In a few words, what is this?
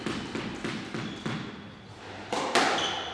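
squash ball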